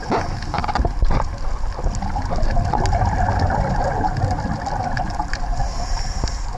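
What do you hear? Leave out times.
Scuba diver breathing underwater through a regulator.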